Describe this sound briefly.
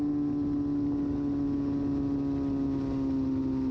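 A small twin-cylinder sport motorcycle with an aftermarket exhaust, running hard under steady throttle. Its note drifts slowly in pitch, with several brief sudden jumps along the way.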